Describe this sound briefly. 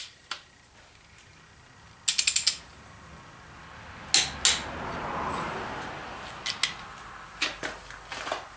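Socket ratchet ratcheting and a click-type torque wrench clicking as the connecting-rod bolts of a Chevy 350 small-block are run down and torqued to 45 foot-pounds, in short bursts of metallic clicks spread through.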